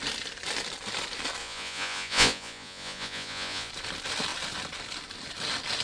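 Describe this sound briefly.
Thin clear plastic packaging crinkling and rustling as it is pulled off a new pet brush and comb.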